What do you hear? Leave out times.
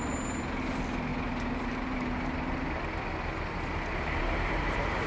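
Loud city street traffic: a steady rumble of passing road vehicles.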